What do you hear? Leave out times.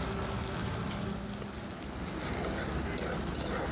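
Sliced onion, dried red chillies and cumin sizzling in hot oil in a steel kadai, stirred with a metal spatula that scrapes and clinks against the pan now and then.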